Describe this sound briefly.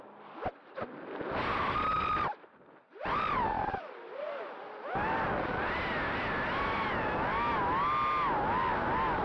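FPV racing quadcopter's brushless motors whining as it flies, the pitch gliding up and down with the throttle. The throttle is chopped several times to near silence and punched back up in short bursts, with wind rushing past the onboard microphone.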